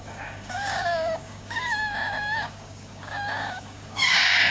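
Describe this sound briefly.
A few short, wavering, whine-like animal calls, one falling in pitch.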